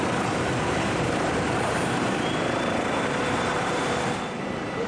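Gulfstream G300 business jet's twin rear-mounted turbofans running at taxi power, a steady jet rumble and hiss with a faint high whine. About four seconds in, the sound drops abruptly and turns duller.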